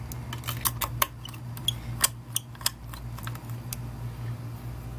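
Irregular small metallic clicks and ticks of a screwdriver driving screws on a hard drive, tightening it back down, over a steady low hum.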